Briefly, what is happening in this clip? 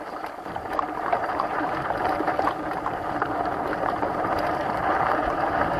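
Mountain bike rolling fast over a dirt forest trail: knobby tyres on dirt with chain and frame rattle, and a low wind rumble on the microphone.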